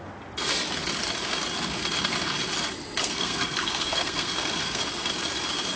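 Hand coffee mill grinding beans, starting about half a second in: a steady grinding noise with a brief break around the middle.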